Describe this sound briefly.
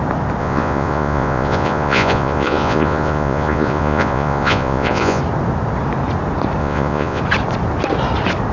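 Tennis ball hit by a racket and bouncing on a hard court: a string of sharp pops at irregular intervals over a steady background noise.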